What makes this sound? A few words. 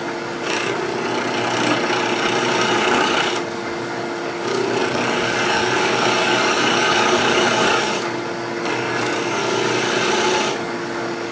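wood lathe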